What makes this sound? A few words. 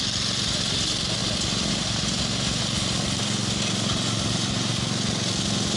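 ride-on mower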